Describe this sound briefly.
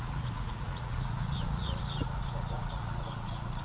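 Insects trilling steadily in a continuous high-pitched drone.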